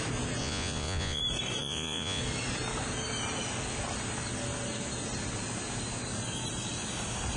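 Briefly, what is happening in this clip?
Outdoor ambience.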